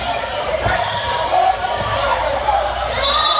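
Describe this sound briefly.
Basketball dribbled on a hardwood gym floor, bouncing repeatedly, with short sharp knocks scattered through. Voices of spectators and players chatter and call out throughout, echoing in the gymnasium.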